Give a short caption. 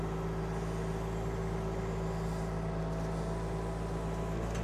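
Kubota diesel engine of a KYMRON XH26 mini excavator running steadily under digging load.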